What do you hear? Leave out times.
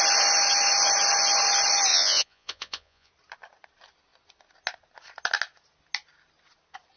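A utility knife scrapes and crackles through a thin plastic drink bottle.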